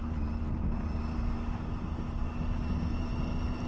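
Triumph Tiger 800's three-cylinder engine running at a steady cruise on the road, holding one even note, with road rumble underneath.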